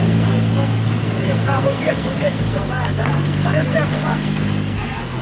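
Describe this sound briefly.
A motor engine hums low and steadily.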